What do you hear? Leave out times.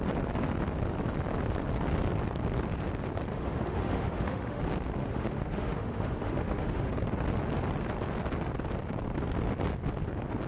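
Heavy, steady wind noise buffeting a GoPro's microphone on a Harley-Davidson motorcycle riding down the highway.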